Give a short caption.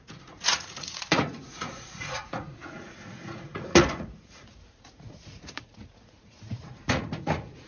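Clunks and knocks from a Furrion gas range's oven door being opened and handled, with a few smaller rattles between them.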